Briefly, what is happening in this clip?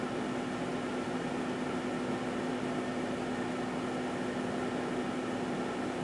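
A 1978 GE Dual Wave microwave oven runs with a steady hum.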